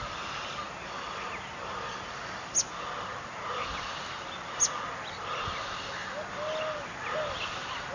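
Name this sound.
hoopoe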